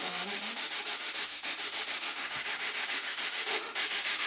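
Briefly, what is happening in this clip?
Hissing radio static from a handheld spirit box sweeping through stations, chopped into rapid, even pulses.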